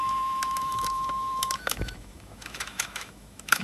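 A steady test tone of about 1 kHz played back from tape by a Sony Walkman FX483, the reference tone used to check and set its tape speed. It cuts off just under two seconds in, and clicks and crackles follow as the plug in the headphone jack is handled, with the loudest sharp click near the end.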